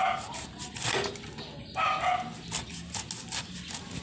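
Kitchen knife slicing the spiky rind off a breadfruit and knocking on a wooden chopping block: a loud knock about a second in, then several lighter clicks and taps. Two short high-pitched cries come near the start and again about two seconds in.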